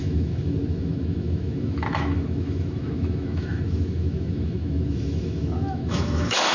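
Pistol shots in an indoor range: two sharp reports about two seconds apart, then a much louder one near the end, over a steady low hum.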